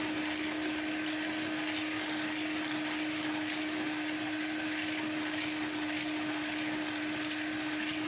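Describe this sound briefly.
Electric hand mixer whipping eggs on its low speed as sugar is poured in gradually.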